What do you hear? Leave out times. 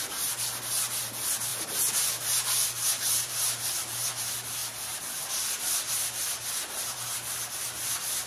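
Hand block-sanding of a primed truck body panel: a sanding block with sandpaper pushed in quick, steady back-and-forth strokes over the primer, a continuous scratchy rasping.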